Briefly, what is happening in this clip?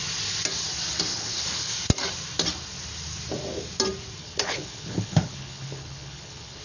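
Diced pork, onion, tomato and garlic sizzling in hot oil in a wok, with a spatula scraping and knocking against the pan as the food is stirred. The knocks come often for most of the stretch.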